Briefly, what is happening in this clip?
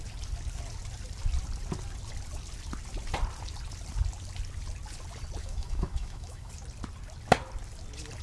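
Tennis ball struck by a Yonex VCORE Tour G racquet on groundstrokes.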